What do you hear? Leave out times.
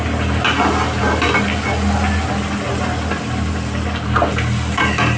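Kachoris deep-frying in hot oil in a kadhai, a steady sizzle, with several sharp clicks and scrapes of a metal slotted spoon against the pan as a fried kachori is lifted out.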